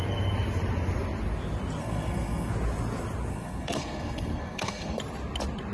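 Low steady rumble of wind and city traffic. About four seconds in, several sharp clicks: an honor guard's boot heels striking the stone paving as he marches.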